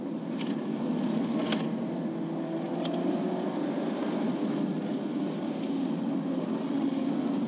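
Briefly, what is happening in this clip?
Car engine heard from inside the cabin during a timed autocross run, rising in pitch and easing off again and again as the car accelerates between cones and slows for corners, with scattered short sharp clicks.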